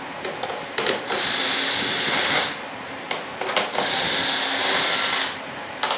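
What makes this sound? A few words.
power tool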